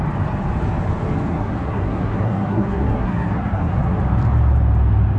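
Steady road-traffic noise, with a low engine hum that swells toward the end as a vehicle goes by close.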